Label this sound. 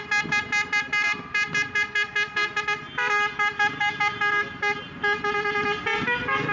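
vehicle horn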